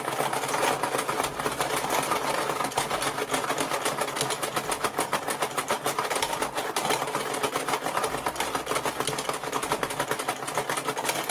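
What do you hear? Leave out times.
Rapid, continuous plastic clattering and ticking from a Paw Patrol pup race game as its buttons are worked and the pup figures run up and down their tracks, knocking plastic balls about.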